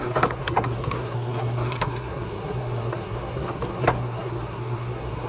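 Scattered light clicks and taps as the RV bathroom's inner skylight is handled and fitted back into the ceiling opening, over a steady low hum.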